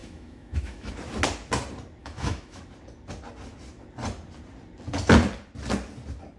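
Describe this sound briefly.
Cardboard shipping box being slit open with a utility knife and its flaps pulled back: irregular scraping, tearing and knocks of cardboard.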